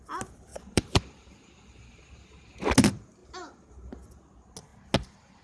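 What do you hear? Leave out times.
Irregular knocks and bumps, about six of them.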